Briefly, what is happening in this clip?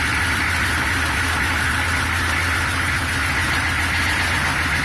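GM 6.5-litre turbo-diesel V8 idling steadily on its first run, unloaded with no torque converter fitted. It idles low because the throttle bracket is not yet fitted, and runs rough, which the owner puts down to air in the freshly rebuilt fuel system and the Sea Foam and injector cleaner left in the lines.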